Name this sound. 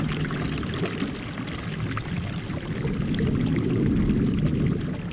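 fish splashing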